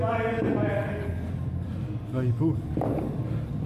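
Rubber bumper plates knocking as they are pulled off a barbell's steel sleeve and set down. There are two sharp knocks, about half a second in and about three seconds in.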